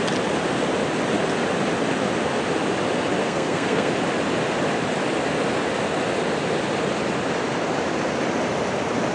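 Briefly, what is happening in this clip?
Steady rush of a stream pouring over and through a low concrete bridge, with whitewater spilling off the bridge's edge.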